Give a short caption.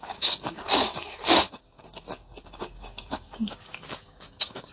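Close-miked mukbang eating: chewing mackerel and rice-vermicelli noodles.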